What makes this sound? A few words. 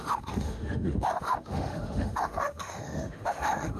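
dog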